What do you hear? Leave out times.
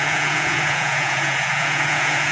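Crawler bulldozer's diesel engine running steadily at a constant pitch while the machine pushes soil.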